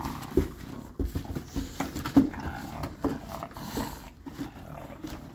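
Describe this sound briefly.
A teething bulldog puppy growling and grunting while it worries a cardboard box, with scattered knocks of cardboard and rustling of newspaper.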